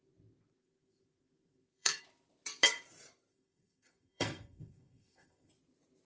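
Stainless steel pot and metal ladle clanking as they are handled and set down: a sharp clank about one and a half seconds in, two more close together a second later, and a heavier clank with a short ringing tail about halfway through.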